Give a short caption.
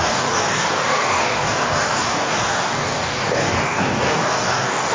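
Several electric RC off-road buggies racing, their motors whining up and down in pitch with the throttle over the hiss of tyres on the hall floor, the sound echoing around a large hall.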